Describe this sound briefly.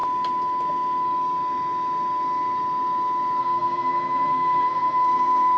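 CB receiver's speaker reproducing a steady 1 kHz test tone from the radio test set, with receiver hiss behind it: a weak signal of about a microvolt, near the set's sensitivity limit for SINAD testing.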